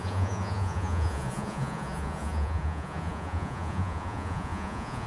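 Steady low rumble of road traffic from a busy roundabout, with engine drone from passing vehicles.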